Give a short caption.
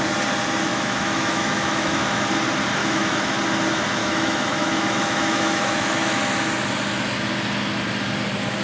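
Claas Lexion combine harvester running steadily while its unloading auger pours threshed oats into a trailer.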